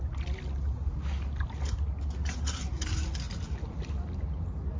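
Hooked trout splashing and thrashing at the surface right at the bank as it is brought in, a cluster of sharp splashes in the middle, over a steady low rumble.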